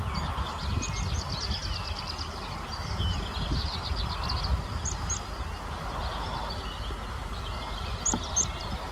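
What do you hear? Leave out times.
Outdoor ambience of many birds calling in short, high chirps over a low rumble.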